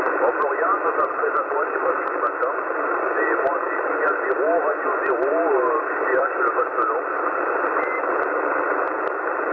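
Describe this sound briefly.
CB transceiver receiving single-sideband on 27 MHz.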